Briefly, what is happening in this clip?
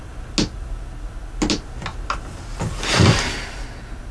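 Scattered single clicks of laptop keys, about six of them, unevenly spaced.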